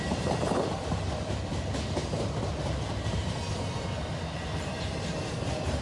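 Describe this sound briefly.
Double-stack intermodal freight train's container well cars rolling past close by: a steady loud rumble with wheels clattering over the rail joints.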